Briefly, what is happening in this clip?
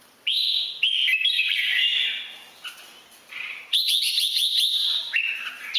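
Red-whiskered bulbul singing.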